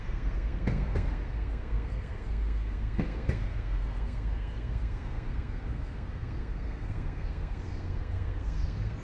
all the mornings of the ... - jun 5 2013 wednesday 07:13